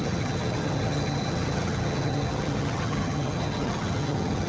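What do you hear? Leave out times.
Tractor engine running steadily under load while pulling a small square baler through grass hay, a constant low drone with the baler's machinery running along with it.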